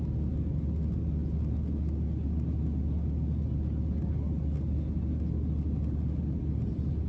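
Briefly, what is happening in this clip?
Steady, deep cabin roar of a Boeing 737-800's CFM56-7B turbofan engines and the airflow during the climb-out, heard inside the cabin at a window seat beside the wing, with a faint steady hum above the roar.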